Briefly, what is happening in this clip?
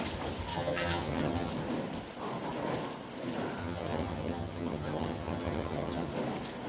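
Light rain pattering steadily, with scattered small clicks of drops landing nearby.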